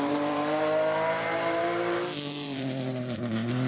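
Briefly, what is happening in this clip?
Rally car engines at high revs, heard in several shots one after another.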